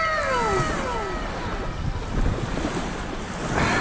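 Wind buffeting the microphone over the steady wash of the sea. A high, falling, whistle-like call glides down in pitch during the first second and a half.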